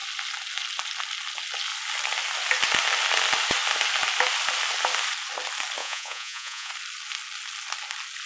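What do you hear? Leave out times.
A few light clicks of seeds and dal dropped into oil.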